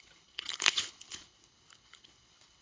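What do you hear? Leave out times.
Fluffy white slime being stretched, folded and pressed by hand into food in a glass dish, giving sticky, crackling squelches.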